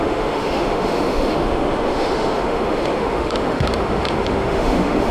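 A river running high with snowmelt rushes steadily. A few light clicks come about three and a half seconds in.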